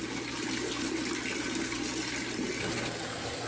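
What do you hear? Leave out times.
Tank water pouring steadily in a stream from a PVC drain valve and elbow into a plastic 5-gallon bucket, splashing into the water already collected.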